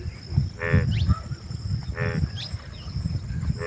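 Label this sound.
frog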